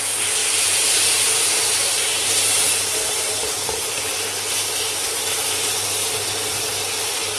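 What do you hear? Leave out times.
Chopped tomatoes sizzling with a steady hiss in a hot frying pan of onion-spice masala as a spatula turns them, with a steady low hum underneath.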